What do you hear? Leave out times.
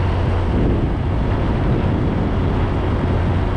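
Steady wind rush on the microphone with road rumble from a bike riding along an open road, even and unbroken throughout.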